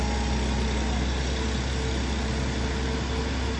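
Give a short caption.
An engine running steadily with an even hum.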